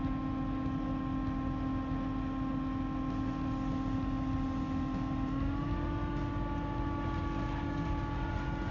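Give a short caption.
An engine running at a steady high speed with a constant whine.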